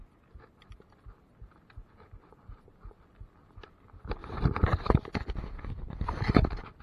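Bike rolling slowly over gravel with faint crunches and ticks. About halfway in comes a run of loud, close knocks and rubbing as the handlebar action camera is handled and turned round.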